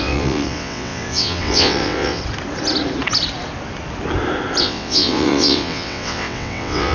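Garden birds chirping: short, high chirps that drop in pitch, repeated at irregular intervals.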